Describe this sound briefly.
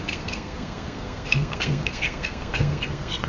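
Stiff paintbrush bristles dry-brushed across a plastic model wagon body, making quick, faint scratchy strokes in three short runs.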